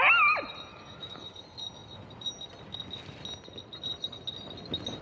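A beagle-type hunting hound gives one short yelp that rises and falls, just after the start. A steady high tinkling, like a small bell, runs underneath.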